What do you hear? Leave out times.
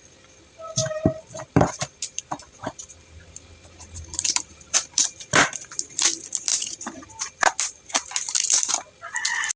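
Scattered sharp clicks and taps from a cardboard box being handled.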